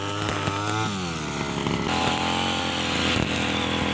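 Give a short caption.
Two-stroke petrol brush cutter (grass trimmer) running under load while cutting grass.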